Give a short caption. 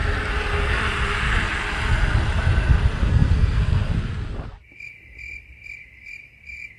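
Wind rushing over the microphone of a mountain bike riding fast down a dirt trail, with rattling knocks from the bumps.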